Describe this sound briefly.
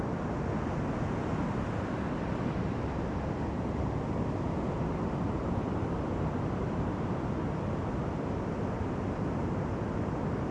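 Pacific surf breaking offshore and washing up a sandy beach, a steady rush of waves.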